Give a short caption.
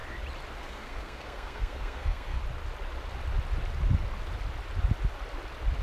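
River water flowing steadily past a flat rock ledge, a continuous rushing wash, with an uneven low rumble of wind on the microphone. A few faint short chirps sound now and then.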